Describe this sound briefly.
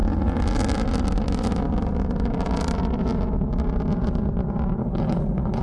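Rocket motor at liftoff and climb-out.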